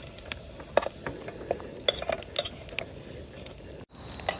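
Soya chaap frying in oil in an aluminium pot, with metal tongs and a fork clinking against the pot as the pieces are turned: a low sizzle under several sharp metallic clinks.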